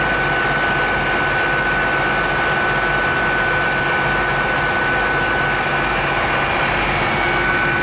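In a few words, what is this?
diesel train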